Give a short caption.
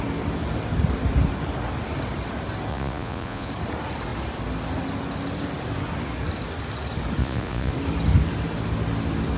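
Insects chirring steadily in a high, finely pulsing trill.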